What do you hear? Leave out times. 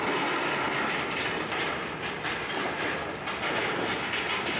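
An excavator demolishing a building: a continuous din of crunching, scraping and rattling debris over the machine's running engine.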